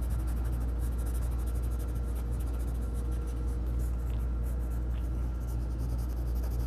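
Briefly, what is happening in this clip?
Graphite pencil scratching on paper in many quick short strokes, shading a fur texture, over a faint steady low hum.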